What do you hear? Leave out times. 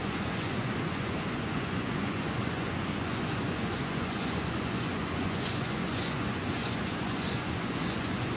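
Insects trilling steadily.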